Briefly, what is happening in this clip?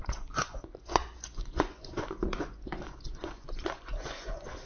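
A person eating noodles from a spicy broth: wet chewing and mouth smacks throughout.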